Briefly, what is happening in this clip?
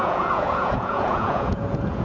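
An emergency-vehicle siren sounding over steady outdoor background noise.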